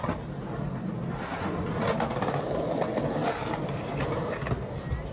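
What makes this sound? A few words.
traffic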